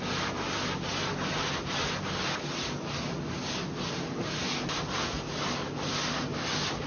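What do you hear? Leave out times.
Hand block sanding of cured high-build primer on a truck hood, with a polycarbonate sanding block and 180-grit paper.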